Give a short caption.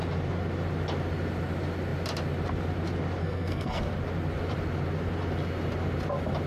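Diesel engine of a tracked rock drill rig running steadily with a deep hum as the machine crawls slowly onto a steel trailer deck.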